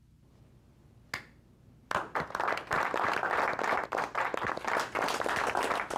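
A small group applauding: a single clap after a short hush, then about half a second later many hands clapping together.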